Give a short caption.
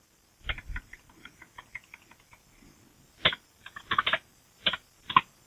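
Typing on a computer keyboard.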